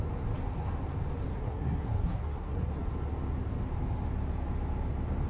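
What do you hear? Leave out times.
City bus running along the road, heard from inside the passenger cabin: a steady low engine and road rumble with a faint constant whine.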